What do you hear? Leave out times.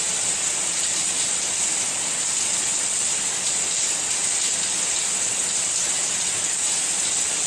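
Rain falling steadily: an even, bright hiss with the faint ticks of single drops scattered through it.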